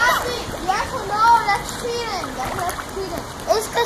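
Children's voices calling out and chattering, with water splashing in a swimming pool.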